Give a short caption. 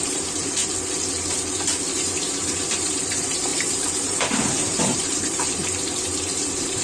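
Mullet frying in hot oil in a wok.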